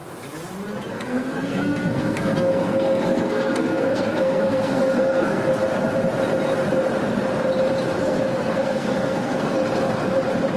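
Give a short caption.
Tatra T4D tram pulling away.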